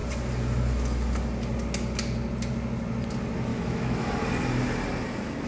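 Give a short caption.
Steady low mechanical hum indoors.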